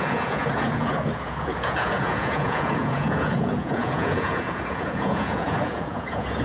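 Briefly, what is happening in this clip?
SANY crawler excavator working a rock pile: its diesel engine runs under load with a steady low hum, while broken stone clatters and grinds in the steel bucket and tumbles into the steel body of a dump truck. The clatter swells and fades over several loading and digging passes.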